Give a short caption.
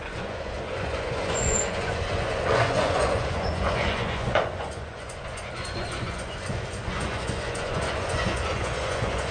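Coal hopper cars of a slow freight train rolling past.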